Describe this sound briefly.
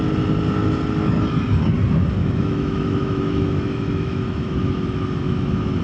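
Ducati 1098S's L-twin engine running under way with wind rush.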